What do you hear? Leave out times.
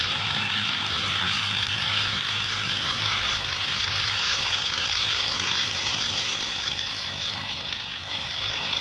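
New Holland 640 tractor's diesel engine running steadily under load as it pulls a disc plough.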